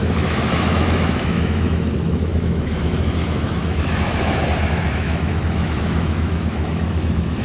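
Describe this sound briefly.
Large car ferry Sunflower Pearl's engines droning steadily as she passes, a low hum of several steady tones.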